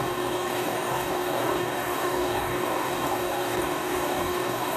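KitchenAid tilt-head stand mixer running at a steady speed, its motor giving an even whine as the flat beater mashes boiled potatoes in the steel bowl.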